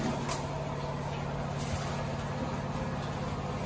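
A steady, low mechanical hum from a running motor, holding an even level throughout.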